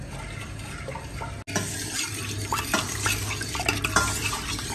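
A spoon stirs tomato paste into water in a stainless steel pot, scraping and clicking against the metal in irregular strokes that get busier after about a second and a half.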